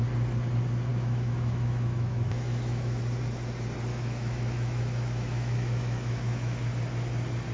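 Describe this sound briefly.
Manual engine lathe running, turning a foam workpiece, with a steady motor hum.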